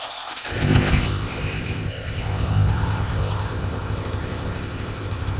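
Small petrol engine with starting trouble catches about a second in and settles into a steady run.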